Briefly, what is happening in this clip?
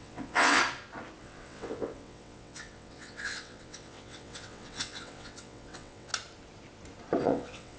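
Steel pistol parts of a field-stripped CZ 75 SP-01 clicking and clinking as they are handled and fitted back together: the barrel bushing twisted into the slide.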